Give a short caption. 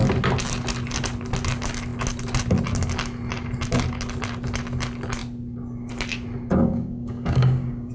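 Small handling noises from a DeWALT DW705 miter saw's trigger switch, wires and plastic handle housing as the wires are pulled off the switch: scattered light clicks, rustling and taps.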